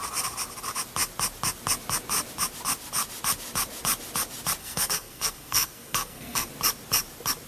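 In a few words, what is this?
pencil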